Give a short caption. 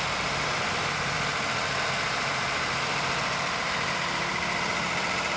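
Caterpillar 3208 V8 diesel engine of a White Field Boss 4-150 articulated tractor running steadily as the tractor drives slowly.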